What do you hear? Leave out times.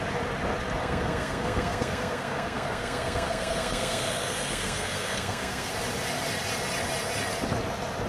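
Steady rush of wind on the microphone and tyre noise from a road bicycle riding at race speed, with a faint steady hum underneath.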